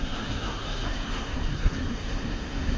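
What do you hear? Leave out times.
Sea surf washing over and around shoreline rocks, a steady rushing hiss of water.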